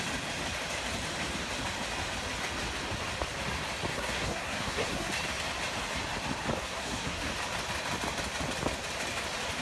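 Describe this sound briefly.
Union Pacific unit dirt train, led by GE AC44CW diesel locomotives, passing close by. Its air horn sounds two long blasts.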